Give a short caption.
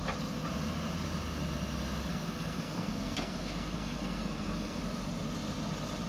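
JCB 3DX backhoe loader's diesel engine running steadily under load while the backhoe digs soil.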